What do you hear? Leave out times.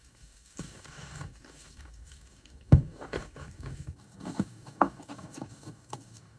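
Soft, sticky bread dough tipped out of a glass mixing bowl onto a floured wooden worktop.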